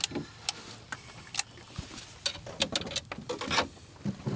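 Irregular clicks and knocks from handling things aboard a small boat, with a louder cluster of knocks near the end.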